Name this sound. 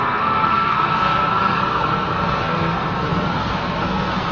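drone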